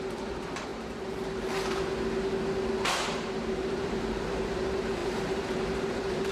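Factory machinery running with a steady hum. Heavy paper sacks rustle and scrape briefly a few times as they are handled, the clearest about two and a half seconds in.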